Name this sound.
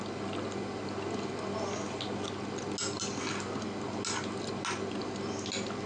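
spoon and bowl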